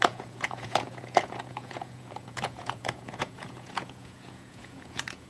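Irregular light clicks and rattles of small makeup containers being rummaged through and handled, over a faint steady low hum.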